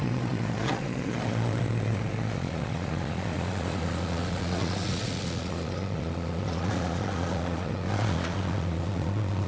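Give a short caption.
JCB 3DX backhoe loader's diesel engine running steadily under load as the backhoe bucket digs into a heap of crushed limestone, with stones scraping and clattering against the bucket.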